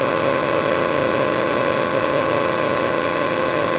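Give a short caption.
Thumper Max Dual MkII 12-volt twin air compressor running steadily while inflating a 4WD tyre, a loud motor-and-piston drone.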